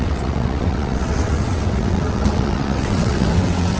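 Bilevel Amtrak passenger cars of a departing train rolling past the platform close by: a steady rumble of steel wheels on the rails, with a faint hum and a few light clicks.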